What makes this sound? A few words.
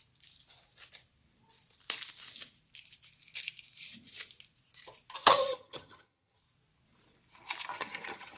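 fried chicken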